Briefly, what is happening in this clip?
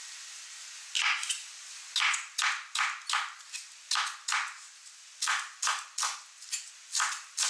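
Chef's knife chopping celery on a wooden cutting board.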